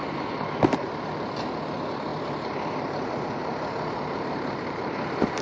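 Fire engine's diesel engine running steadily as the pumper moves slowly, with two sharp clicks, one about a second in and one near the end.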